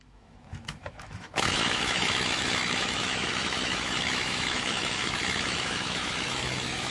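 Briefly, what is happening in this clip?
Electric needle gun hammering rust off the steel hull plating of a sailboat. After a few knocks.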